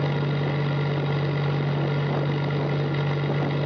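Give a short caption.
Fishing boat's engine running at a steady speed under way: a loud, unchanging drone with a strong low hum.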